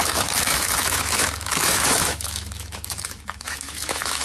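Clear plastic bag of diamond painting drill packets crinkling and rustling as it is handled. It is loudest in the first two seconds and quieter after.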